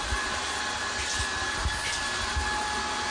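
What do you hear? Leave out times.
Dyson V11 cordless stick vacuum running steadily on carpet with a whine.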